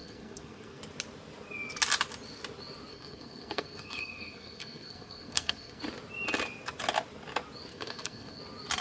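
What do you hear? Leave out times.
Forest ambience.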